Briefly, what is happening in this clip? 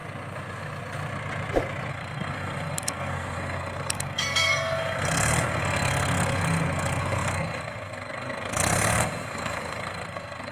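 Diesel engines of a JCB 3DX backhoe loader and a Mahindra 585 DI tractor running steadily.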